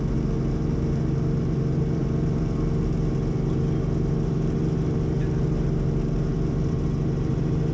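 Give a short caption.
Helicopter engine and rotor noise heard from inside the cabin: a loud, steady low drone with a fast flutter underneath.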